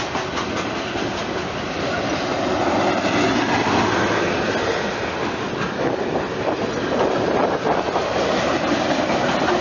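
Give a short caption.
Freight train of tank cars and covered hopper cars rolling past close by, its wheels clacking steadily over the rail joints over a continuous rumble, swelling and easing slightly as the cars go by.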